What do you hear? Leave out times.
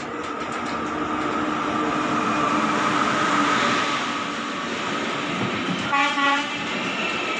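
Electric-locomotive-hauled passenger train pulling into a station platform.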